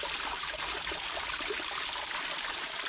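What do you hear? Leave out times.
Water trickling and burbling steadily in a small forest stream.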